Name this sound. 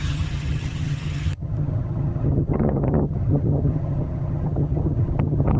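boat engine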